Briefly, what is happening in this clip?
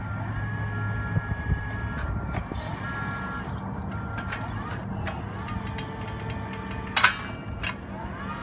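Yale ERP040 electric forklift working.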